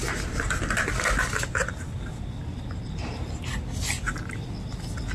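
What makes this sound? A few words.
rope toy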